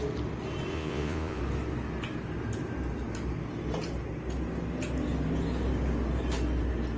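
Eating sounds: wet chewing and mouth clicks, with scattered short clicks as fingers pick at fish on a steel plate.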